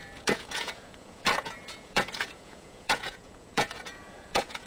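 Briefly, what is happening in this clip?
Steel shovel blade jabbed down into hard caliche in a planting hole.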